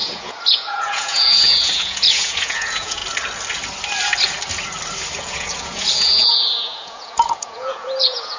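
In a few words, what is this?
tap water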